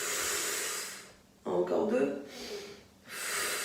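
A woman's forceful breaths out through the mouth, two long hissing exhales about three seconds apart, breathing out on the effort of a Pilates exercise. A short voiced sound falls between them.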